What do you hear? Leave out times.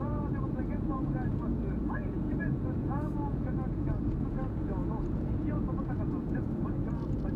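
Steady low engine and tyre rumble inside a moving car's cabin, with a radio talk programme playing over it.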